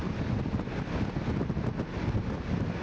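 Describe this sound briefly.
2012 Mini Cooper S's turbocharged 1.6-litre four-cylinder engine heard from inside the cabin at track pace. The engine note rises and falls as the car accelerates and slows through corners, over steady road and wind noise.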